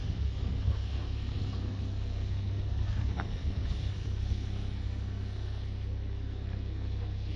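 Safari vehicle's engine running, a steady low rumble.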